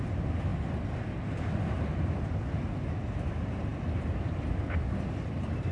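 Norfolk Southern autorack freight cars rolling past, a steady low rumble of steel wheels on rail.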